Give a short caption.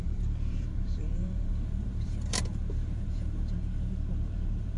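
Car interior noise.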